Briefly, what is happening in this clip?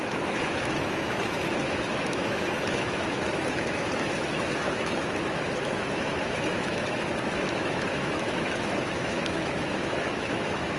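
Shallow river water flowing steadily, a constant even rush.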